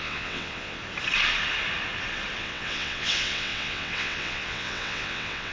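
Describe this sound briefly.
Youth ice hockey play on the rink: skate blades scraping across the ice, with a few sharp knocks of sticks or puck.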